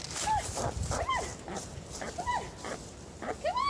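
Canada goose honking: four short honks, roughly a second apart, the last and loudest near the end. Brief rustles come in the first second.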